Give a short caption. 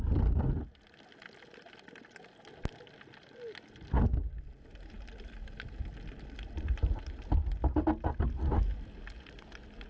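Muffled underwater sound from a camera in a waterproof housing: a steady hiss with irregular low rumbling surges of water movement and bubbling.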